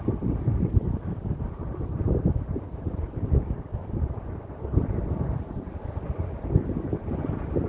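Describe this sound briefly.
Wind buffeting the microphone outdoors, in irregular gusts of low rumbling noise.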